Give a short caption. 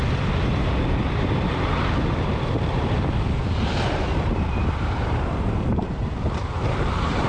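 A vehicle driving along a road: steady engine and road noise with wind buffeting the microphone.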